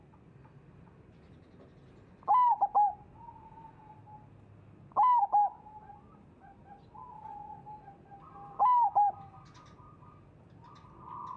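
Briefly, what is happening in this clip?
Zebra dove (perkutut, a local Javanese 'Majapahit' bird) calling.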